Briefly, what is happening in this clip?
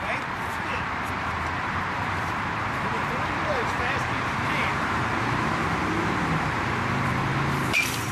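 A baseball bat striking pitched balls in a batting cage.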